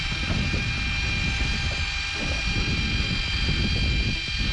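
Fishing boat's engine running at a steady drone, with a high whine, over a rough rumble of wind on the microphone.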